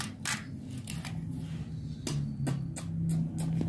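Toy cars being handled on the floor: a string of sharp clicks and clacks as they are moved and set down, the loudest about half a second in, over a steady low hum.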